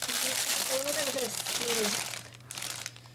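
Loud crinkling and rustling from something being handled close to the microphone. Under it, a voice makes a few short, wordless gliding sounds, and both stop about three seconds in.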